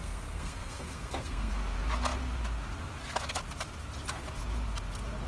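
A steady low rumble under scattered light clicks and knocks of a truck gearbox housing and its parts being handled and wiped with a rag in a steel basin.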